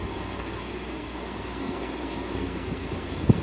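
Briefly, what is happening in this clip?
Distant diesel engines of a crawler excavator and a dump truck running steadily at work.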